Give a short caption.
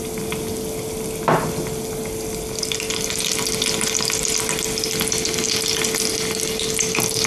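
Small panko-breaded pork cutlet deep-frying in a miniature steel wok of oil.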